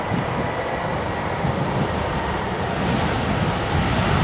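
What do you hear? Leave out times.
Airbus A320 jet engines on the landing roll just after touchdown.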